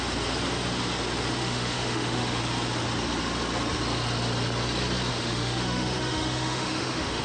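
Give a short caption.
A 1931 Austin Seven's small four-cylinder side-valve engine idling steadily.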